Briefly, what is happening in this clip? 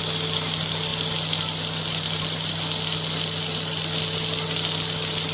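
Automatic orbital pipeline-welding head's arc hissing and sizzling steadily as it runs a weld around a pipe joint, over a steady low hum.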